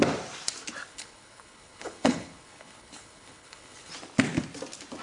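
Three sharp thumps about two seconds apart, with lighter claw clicks and scuffling between them: a Greater Swiss Mountain Dog puppy bounding and pouncing on a hardwood floor.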